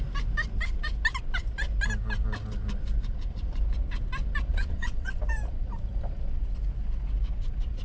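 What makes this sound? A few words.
dog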